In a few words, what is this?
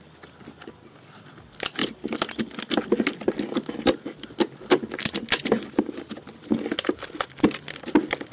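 slime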